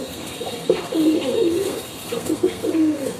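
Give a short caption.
Domestic pigeons cooing in a loft.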